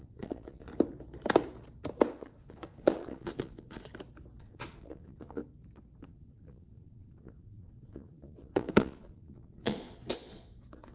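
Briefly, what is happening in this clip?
Clear plastic divided snack box being handled and its hinged plastic lid closed and snapped shut.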